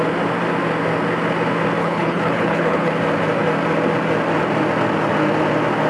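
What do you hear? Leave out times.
Oster Power 1400W blender motor running under load, blending hot boiled cassava in its cooking water. Its pitch and loudness step up as the speed dial is turned higher.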